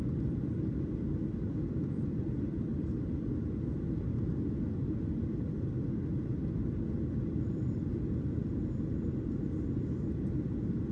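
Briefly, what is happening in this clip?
Steady low rumble of a Boeing 737-800's CFM56-7B engines and airflow, heard inside the passenger cabin from a window seat.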